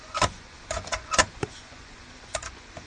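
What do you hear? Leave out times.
Irregular clicks and knocks of objects being handled and shifted about by hand.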